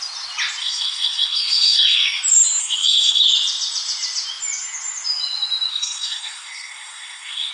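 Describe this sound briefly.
Several songbirds singing and chirping at once.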